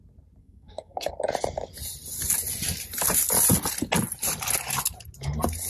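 Rubber floor liner being lifted and handled, with crackling, crinkling rustles and small clicks that start about half a second in and grow busier.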